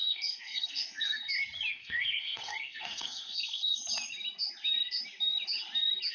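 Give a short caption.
Many small birds chirping and twittering densely, with one high note repeated over and over.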